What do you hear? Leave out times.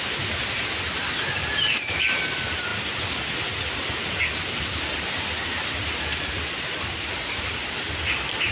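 Birds chirping and calling in short, scattered notes, some briefly sliding in pitch, over a steady outdoor background hiss.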